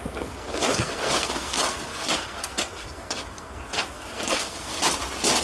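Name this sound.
footsteps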